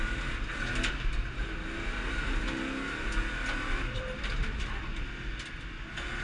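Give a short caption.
A competition car's engine revving up and falling back again and again as it is driven hard, heard from inside its stripped, bare-metal cabin.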